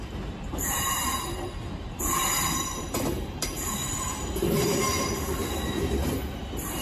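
West Midlands Railway electric multiple unit running slowly into the platform, its wheels squealing high and metallic in bursts about once a second on the curved track. A low rumble from the passing carriages grows from about halfway through.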